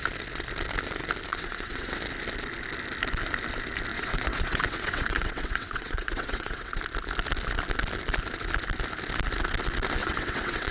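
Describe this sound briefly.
Go-kart engine running while the kart is driven, picked up by a camera mounted on the kart. Loud throughout, with constant fine rattling from the kart's vibration.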